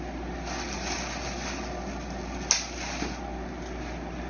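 Steady low hum with two short stretches of hiss and one sharp click a little past halfway, the loudest moment.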